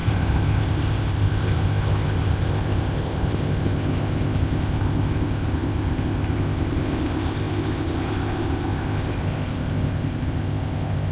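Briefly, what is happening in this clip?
1966 Ford F100's V8 idling steadily, an even running note that barely changes.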